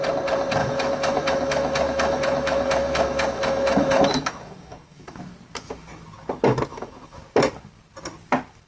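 A domestic sewing machine runs a seam with a steady motor hum and an even, rapid stitching tick, then stops about halfway through. A few light clicks and taps follow.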